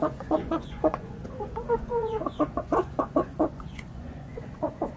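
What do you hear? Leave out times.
Chickens clucking while feeding.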